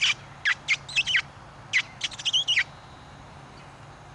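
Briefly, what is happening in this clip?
Hand-blown predator call used to bring in a fox.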